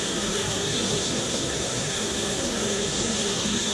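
Electric bench polishing machine running steadily, its motor and spinning roughing wheel giving an even mechanical whir with a faint steady hum, while a steel wheel nut is held to the wheel for polishing.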